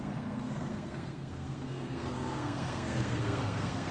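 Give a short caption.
Formula One car engines revving and passing, several at once, their pitches overlapping and rising and falling without a break.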